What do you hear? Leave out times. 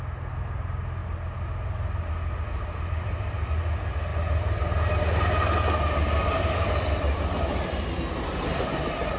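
A westbound Canadian Pacific grain train passes.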